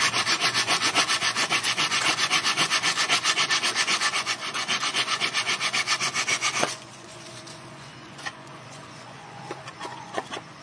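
Fast, even back-and-forth rubbing on a wooden plank, about seven strokes a second, which stops abruptly about six and a half seconds in. After that it is much quieter, with a few light clicks and taps while the plank is marked with a pencil.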